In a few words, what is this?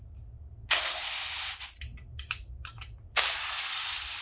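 spray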